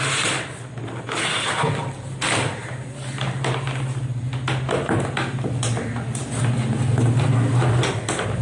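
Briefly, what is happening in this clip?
Insulated live wire being pulled through PVC conduit and plastic junction boxes: irregular scraping and rustling of the wire with small knocks and clicks from handling the plastic fittings, over a steady low hum.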